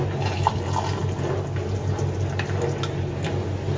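Hot water being poured from an electric kettle into a ceramic mug, a steady filling sound under a low hum.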